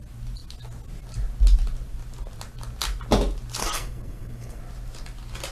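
A Topps Cosmic Chrome foil card pack being torn open by hand and its wrapper crinkled as the cards come out: a string of short, faint tearing rustles and clicks, loudest about halfway through.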